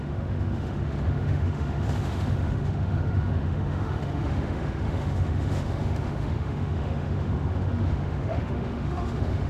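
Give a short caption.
Wind buffeting a camcorder microphone, a steady low rumble.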